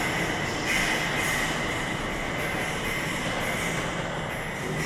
Construction fence, East End Calgary
contact mic on a construction fence in the East End district of Calgary which is facing rapid development
AB, Canada, 21 April 2010, ~05:00